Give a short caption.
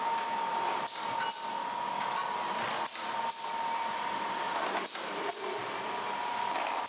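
Vertical powder packaging machine running through its bagging cycle.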